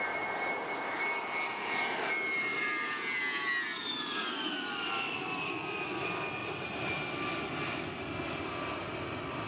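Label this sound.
jet aircraft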